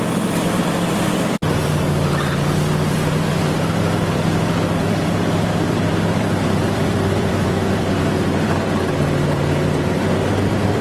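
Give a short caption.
Komatsu D575A bulldozer's V12 diesel engine running under load as it pushes earth, a steady low drone.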